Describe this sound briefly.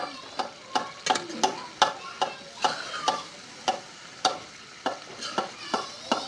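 Metal slotted spatula scraping and knocking against an iron karahi as chicken is stirred in sizzling oil.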